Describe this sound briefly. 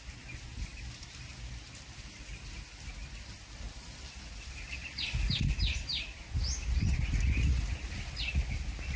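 Purple sunbird calling in short, sharp high notes that drop in pitch.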